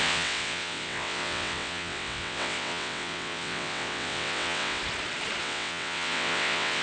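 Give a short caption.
Small waves breaking and washing up a sandy beach.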